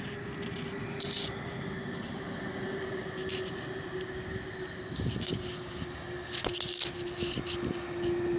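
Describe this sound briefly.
Airbus A310 jet engines whining steadily as the airliner rolls out after landing, the pitch sinking slightly.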